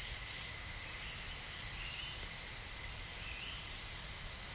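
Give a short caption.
Night forest insect chorus: a steady high-pitched drone.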